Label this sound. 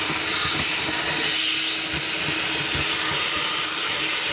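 vacuum cleaner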